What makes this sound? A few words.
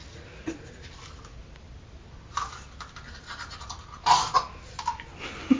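toothbrush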